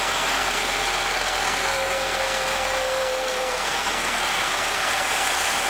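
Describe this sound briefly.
Heavy truck running at a work site.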